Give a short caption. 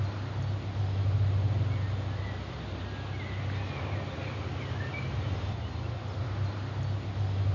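Small birds chirping in short scattered calls over a steady low hum.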